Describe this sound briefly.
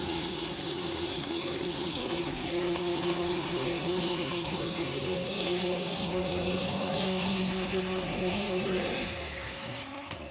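Echo string trimmer's two-stroke engine running at high revs while cutting grass short.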